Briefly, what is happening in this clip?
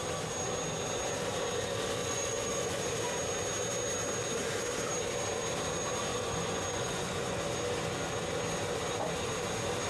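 Steady rushing noise of a gas burner firing under a large iron cauldron of boiling samgyetang broth.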